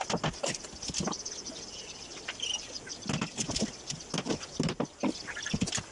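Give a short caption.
Hammer knocking a wooden strip against the edge of a wooden door board: a run of irregular taps and knocks, some in quick clusters.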